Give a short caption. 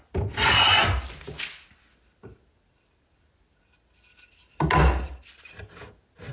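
A hand plane shaving a wooden hammer handle in about five quick strokes.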